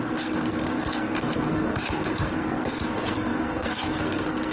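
Cardboard trading cards, 1991-92 NBA Hoops basketball cards, being handled and flipped one behind another: faint scattered clicks and soft slides of card stock against card stock, over a faint steady hum.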